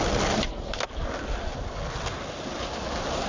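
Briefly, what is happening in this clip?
Skateboard wheels rolling on concrete, broken by many sharp clacks as the board is popped and lands.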